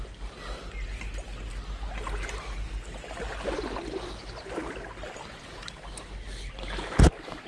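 Shallow stream running over a stony riffle, with a steady low rumble under the water noise. A single sharp knock comes near the end.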